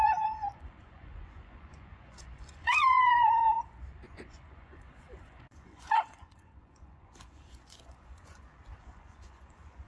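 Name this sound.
dog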